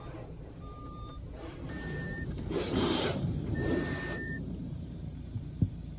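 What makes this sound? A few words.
water spray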